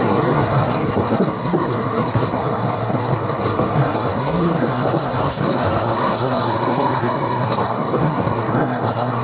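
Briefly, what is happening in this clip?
Steady engine and road noise heard from inside a moving vehicle's cab, with a continuous rattling rumble.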